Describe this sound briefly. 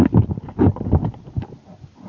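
Green plastic slotted spatula scraping and knocking against a frying pan as a fried lamb chop is slid out to serve, with the pan clattering.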